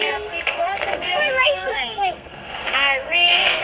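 Lively voices with quickly swooping pitch, with no clear words.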